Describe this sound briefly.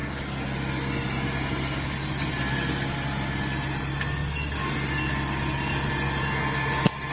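Kubota DC-70 combine harvester's diesel engine running steadily as the machine crawls on its tracks through deep mud.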